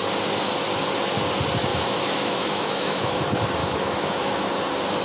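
Steady fan-like whooshing noise, with a few soft low thumps about one and a half seconds in and again about three seconds in.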